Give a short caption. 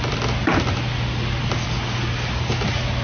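Handling noise from a cordless drill/driver being worked with and set down on a workbench.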